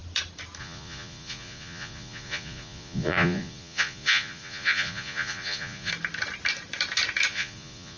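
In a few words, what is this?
screwdriver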